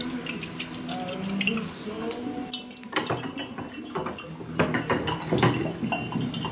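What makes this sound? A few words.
draining water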